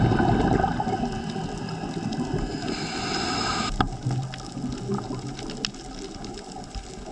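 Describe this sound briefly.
Scuba divers' exhaled bubbles gurgling and rumbling underwater, with a short hissing gush of bubbles a few times.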